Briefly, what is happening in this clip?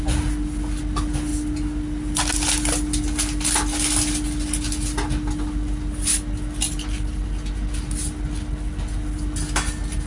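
Running noise heard inside a GWR Class 800 express train at speed: a steady low rumble of the wheels on the rails with a constant hum, and scattered light clicks and rattles.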